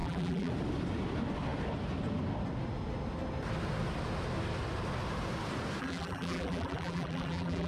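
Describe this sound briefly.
Fighter jet engines running on an aircraft carrier's flight deck: a loud, steady noise with wind buffeting the microphone.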